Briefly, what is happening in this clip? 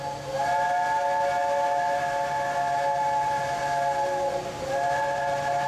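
Gongjian-class industrial steam locomotive hissing steadily as it blows off steam.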